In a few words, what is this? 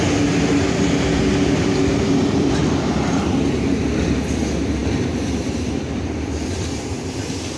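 passenger train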